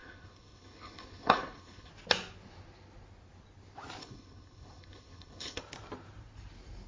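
Workbench handling: two sharp knocks a little under a second apart about one and a half seconds in, then quieter rasping as stencil tape is peeled off a steel knife blade, loudest between five and a half and six and a half seconds in.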